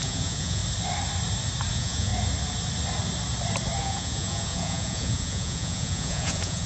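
Steady outdoor background noise: a continuous low rumble with a thin steady high hiss, broken by a few faint short calls and light clicks.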